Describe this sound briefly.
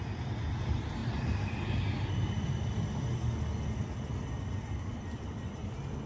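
CAF Urbos 3 light rail tram approaching and pulling into a stop.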